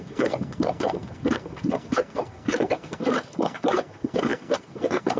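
Thick mud in a geothermal mudpot bubbling: gas bubbles bursting through the mud in quick, irregular plops, several a second.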